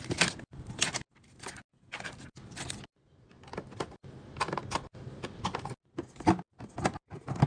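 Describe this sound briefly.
Packaged food being set down and slid into clear plastic fridge organizer bins: taps and knocks of plastic on plastic, scraping, and crinkling of wrappers and food bags, in many short separate bursts.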